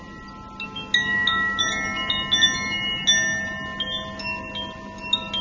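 Wind chimes ringing: many small metal chimes struck at random, clear high notes overlapping and ringing on. The strikes thicken from about half a second in.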